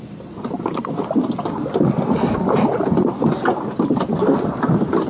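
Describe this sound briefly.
Water lapping and slapping against the hull of a small wooden fishing boat.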